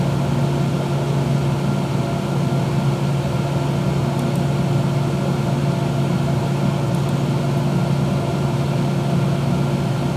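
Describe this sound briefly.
A steady low machine hum with a few fainter held tones above it, unchanging.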